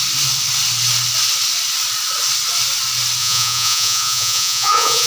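Shredded vegetables (carrot, potato and onion) frying in oil in a nonstick wok, with a steady sizzle as a plastic spatula stirs and turns them. A low steady hum runs underneath.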